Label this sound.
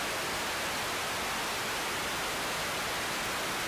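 test-pattern tone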